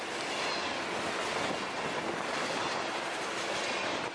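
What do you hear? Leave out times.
Tank cars of a freight train rolling past at close range: steel wheels on the rails give a steady rumble and clatter.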